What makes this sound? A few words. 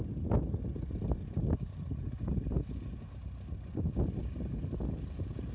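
aircraft engine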